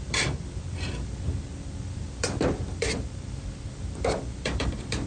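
Scattered faint clinks and taps of a utensil against metal stockpots at a stove, a few at a time, over a low steady hum.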